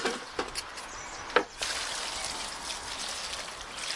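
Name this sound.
food preparation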